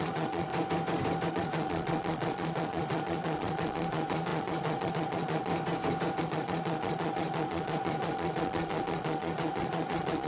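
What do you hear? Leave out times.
CNY portable computerised embroidery machine stitching a design: a steady motor hum with a rapid, even run of needle strokes as the hoop carriage moves the fabric.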